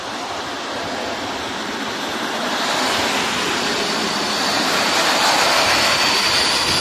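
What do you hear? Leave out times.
An electric passenger train of double-deck coaches passes close by.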